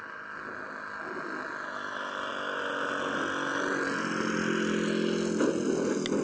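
Motor and propeller of a radio-controlled model Pilatus PC-21 running steadily as it comes in low to land, getting louder as it nears. Two sharp knocks come about five and a half seconds in as it touches down and rolls on the grass.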